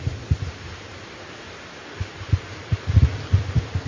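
Irregular soft, low thumps and bumps of movement and handling close to the microphone, a few at the start, then a quieter stretch, then more in the second half.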